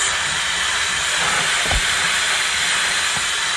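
Handheld hair dryer with a concentrator nozzle running steadily, a continuous blowing hiss as it dries hair. A soft low thump about halfway through.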